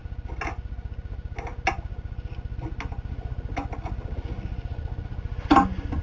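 Scattered short metallic clicks and taps from C-clamp screws being turned and shifting against a transmission clutch drum as a compressed clutch return spring is let off. A louder knock comes near the end, over a steady, fast low pulsing in the background.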